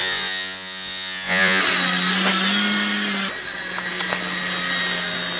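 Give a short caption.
Remote-controlled model airplane's motor and propeller running in flight: a steady drone with a thin high whine above it.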